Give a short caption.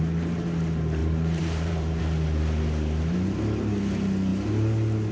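Personal watercraft (jet ski) engine running under way, with water rushing past the hull.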